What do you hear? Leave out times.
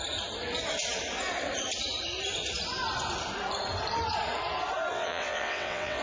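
Basketball game sound in a gymnasium: a ball dribbled on the hardwood court amid voices, echoing in the hall.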